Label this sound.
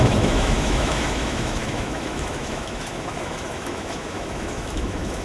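splash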